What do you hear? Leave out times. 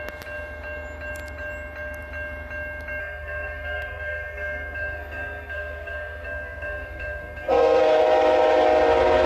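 Railroad crossing signal bell ringing rapidly and steadily as the gates come down.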